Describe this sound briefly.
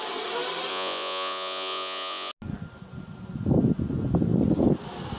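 Zipline trolley pulleys running along the steel cable with a whirring whine that rises in pitch as the rider picks up speed.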